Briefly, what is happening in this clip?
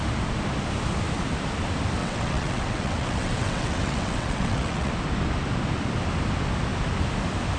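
Creek water rushing over rocks and small rapids, a steady hiss.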